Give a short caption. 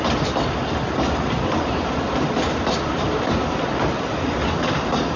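Narrow-gauge railway coach running along the track, heard from on board: a steady low rumble with frequent sharp clicks and knocks from the wheels and the coach.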